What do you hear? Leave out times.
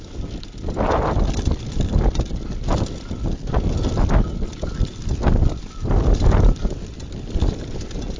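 Wind buffeting an action camera's microphone on a mountain bike ride downhill, with the tyres running over a dirt trail and the bike rattling over bumps in frequent short knocks.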